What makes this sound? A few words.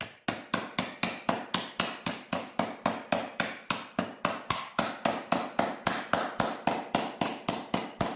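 hammer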